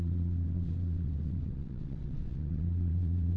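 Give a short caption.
Nissan Skyline GT-R R32's twin-turbo straight-six droning steadily inside the cabin while driving, its note shifting several times as the car changes speed, over a hiss from the rain-soaked road.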